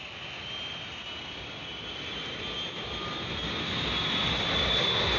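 Jet aircraft engines in flight: a steady rushing noise with a high whine, growing steadily louder.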